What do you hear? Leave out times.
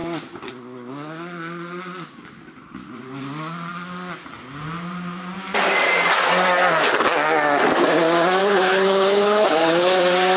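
Rally car engines at full throttle: a Škoda Fabia R5 pulls away through several quick upshifts, its pitch climbing and dropping each time.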